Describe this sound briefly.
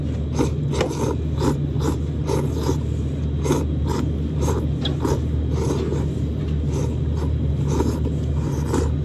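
A person slurping kishimen (flat wheat noodles) and broth from a bowl in rapid, repeated slurps, over a steady low hum.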